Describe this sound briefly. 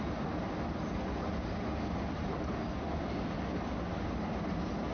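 Escalator running steadily, a continuous low mechanical rumble.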